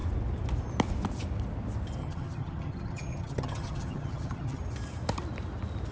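Tennis balls struck by rackets and bouncing on a hard court: a scattered series of sharp pops, the loudest about a second in, over a steady low rumble.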